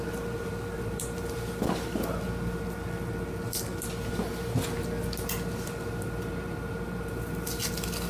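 Gloved hands handling small surgical instruments at a toe: light rustling and a few sharp clicks at irregular moments, with a cluster near the end, over a steady electrical hum.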